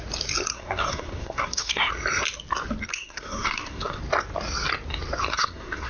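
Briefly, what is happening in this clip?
A person chewing and biting oily, deep-fried puri bread with chickpea gravy: a continuous run of sharp, wet mouth clicks and smacks.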